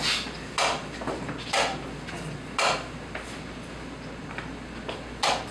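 Blitz chess moves: wooden chess pieces knocked down on a wooden board and the chess clock pressed, about five sharp clicks at an uneven pace with a softer one at the start.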